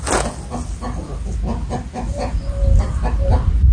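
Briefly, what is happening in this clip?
Brahma chickens clucking.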